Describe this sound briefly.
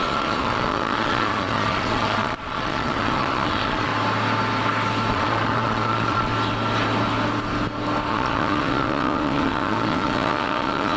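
Steady turbine whine and rush from a Boeing 777-200 airliner during pushback by a tow tug, with a low hum underneath.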